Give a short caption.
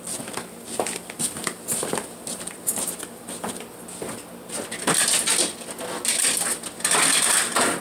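Off-camera household movement: scattered light knocks and bumps.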